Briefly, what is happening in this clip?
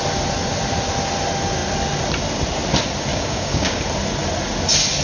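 Injection moulding machines and a servo inserting robot running steadily on a factory floor. About a dozen short, sharp clicks and hisses are scattered through the steady noise.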